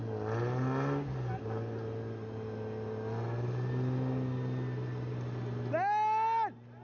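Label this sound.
4x4 engine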